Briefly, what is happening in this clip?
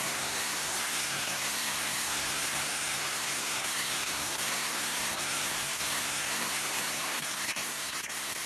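Kūya Falls, a waterfall pouring onto rocks, heard from close below as a steady rushing hiss of falling water.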